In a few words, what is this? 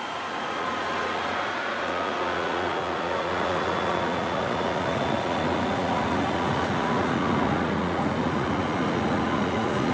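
passenger train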